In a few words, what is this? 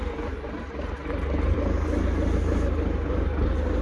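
forklift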